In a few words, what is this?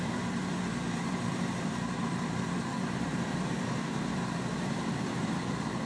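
laser screed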